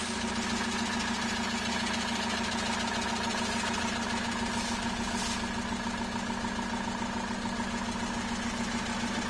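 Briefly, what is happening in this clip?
Citroën Jumper 2.2 HDi four-cylinder diesel idling steadily.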